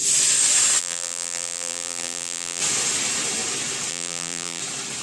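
Boiled vegetable stock poured into a hot, oiled pan of fried shredded chicken, hissing loudly as it hits the hot pan and fading gradually as the liquid cools it.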